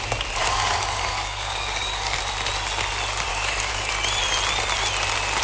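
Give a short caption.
A large concert audience applauding and cheering, with calls rising above the clapping.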